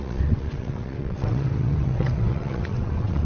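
A low street rumble of a motor vehicle going by, growing steadier and stronger about halfway through, with faint scattered clicks of footsteps and handling.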